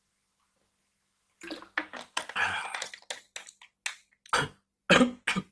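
A man clearing his throat and coughing after a drink of water: a longer rough burst about one and a half seconds in, then several short sharp coughs.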